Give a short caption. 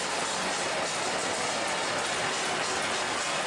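Many people clapping and beating metal plates (thalis) at once from balconies and doorways, a loud, steady, dense din of claps and clanks.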